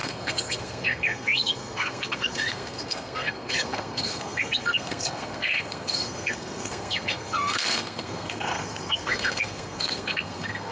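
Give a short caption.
Stripe-throated bulbuls calling with many short, quick chirps around a decoy trap cage. Brief bursts of wing-flapping break in several times.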